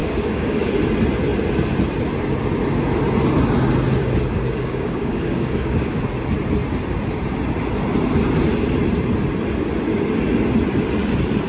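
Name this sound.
train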